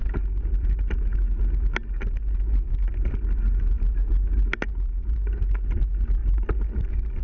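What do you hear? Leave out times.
Mountain bike riding fast over a dirt trail, heard as a steady low rumble of wind buffeting the camera microphone, broken by scattered sharp clicks and knocks from the bike jolting over rough ground.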